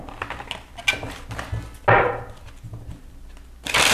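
Tarot cards being handled on a table: light clicks and rustles of cards, with one sharp knock about two seconds in, as a card or the deck is put down.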